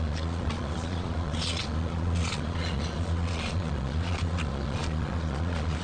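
Low steady engine rumble heard from inside a car, with scattered sharp clicks and scrapes over it, the loudest between about one and a half and two and a half seconds in and again a little after four seconds.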